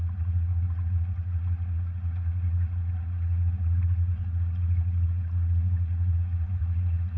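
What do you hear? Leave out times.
Motorboat underway: a steady, loud low rumble of engine and wind over the bow, with water rushing past the hull.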